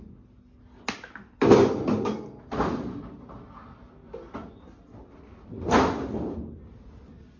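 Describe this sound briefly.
Painted steel wardrobe panels being lifted out of a cardboard box, the sheet metal knocking and thumping against the box and each other in a series of sudden bangs.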